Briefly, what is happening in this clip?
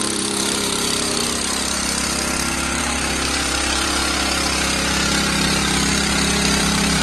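Small gasoline engine running steadily at an even speed.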